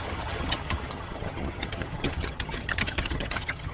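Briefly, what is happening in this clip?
Sea washing against the rocks of a breakwater.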